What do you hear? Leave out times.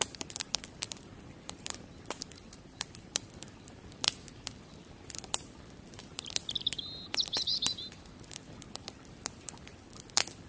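Wood campfire crackling with sharp, irregular pops, while a few short bird chirps sound now and then.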